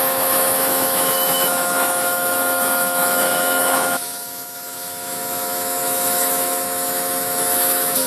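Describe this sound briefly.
Paint spray gun in use on motorcycle parts.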